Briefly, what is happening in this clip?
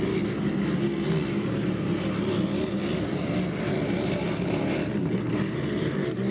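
Several Grand Prix racing hydroplanes running at full throttle.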